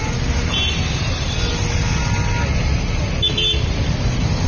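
Road traffic of cars and motorcycles moving off through a junction, engines running in a steady low rumble. A vehicle horn gives two short toots a little under three and a half seconds in.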